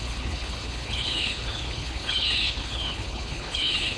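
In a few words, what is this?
blue jay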